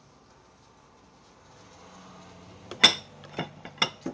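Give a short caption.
Hands working borax slime in a glass mixing bowl.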